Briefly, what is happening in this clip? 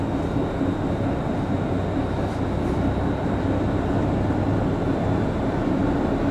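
Tram running on its rails.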